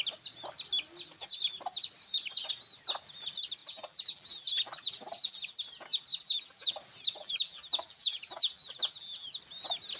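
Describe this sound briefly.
A brood of baby chicks peeping without pause, many short high-pitched chirps overlapping.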